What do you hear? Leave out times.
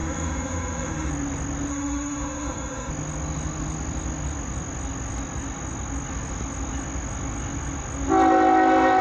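CSX freight locomotive's air horn, sounding a chord of several notes as the train approaches from a distance.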